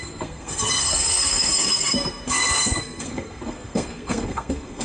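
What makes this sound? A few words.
train wheels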